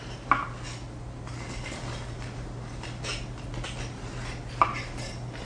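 A few scattered light metallic clicks and clinks of small fly-tying tools being handled at the vise, the sharpest one shortly before the end, over a low steady hum.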